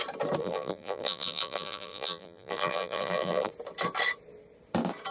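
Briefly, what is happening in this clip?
Metal clicks, knocks and clinks as a steel pin is worked loose and pulled from the pivot of a bolt-on excavator thumb, with short ringing metal notes.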